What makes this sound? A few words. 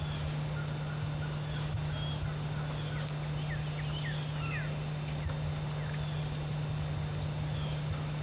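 wild turkey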